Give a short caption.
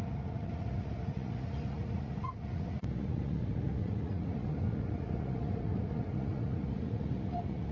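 John Deere S660 combine harvester running steadily.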